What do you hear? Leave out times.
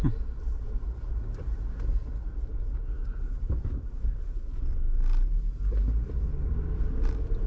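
Jeep engine and road rumble heard from inside the cab while driving slowly, a steady low drone with a few faint clicks.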